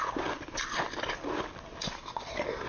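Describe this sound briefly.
Close-miked eating sounds: a person chewing and slurping soup from a bowl, with many sharp clicks scattered throughout.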